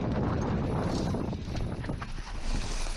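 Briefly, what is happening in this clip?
Mountain bike running fast down a dirt singletrack: wind buffeting the bike-mounted camera's microphone over tyre rumble, with frequent clicks and rattles from the bike over bumps.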